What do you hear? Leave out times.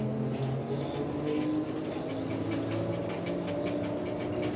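Trolleybus electric traction drive running, heard from inside the cabin.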